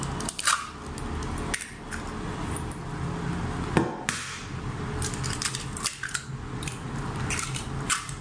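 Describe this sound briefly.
Eggs being cracked on a stainless steel mixing bowl and dropped in one after another.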